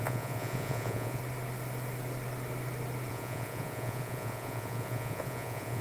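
Steady low hum with an even hiss over it, unchanging throughout, heard over a video-call audio line.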